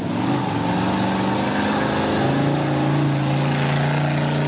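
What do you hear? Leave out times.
Rock crawler buggy's engine revving hard and held at high revs as it spins doughnuts in a mud pit.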